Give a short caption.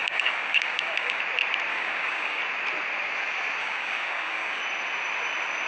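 Siemens Combino low-floor tram running along the track beside the platform: a steady rushing noise.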